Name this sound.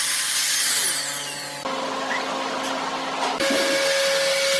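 miter saw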